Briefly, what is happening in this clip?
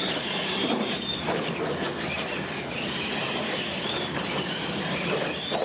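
Two radio-controlled monster trucks racing off the line, their electric motors and gear drives whining high and loud.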